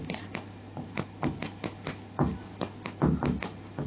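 Felt-tip marker writing a word on a whiteboard: a quick, irregular run of faint, short strokes and taps as each letter is drawn.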